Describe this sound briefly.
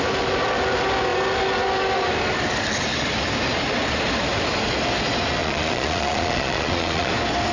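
Two freight trains passing close on adjacent tracks, wheels rumbling and clattering on the rails. Over this, the lead CSX locomotive of the oncoming double-stack train sounds its multi-note horn.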